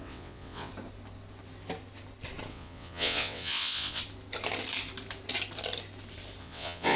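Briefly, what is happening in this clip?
A ladle stirring a thick dal and potato kootu in a steel kadai, with scattered clicks and scrapes against the pan. Later, two short bursts of crisp crackling as fried appalams (papads) are laid into the pan.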